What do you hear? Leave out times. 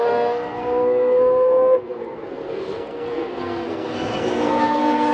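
Boss GP open-wheel racing cars accelerating past one after another. Each high-revving engine climbs in pitch and drops back at every upshift.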